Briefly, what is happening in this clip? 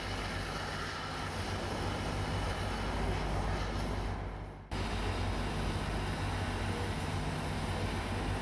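Steady hiss of a cutting torch burning through the metal lattice girders of a Victorian railway bridge, over a constant engine drone.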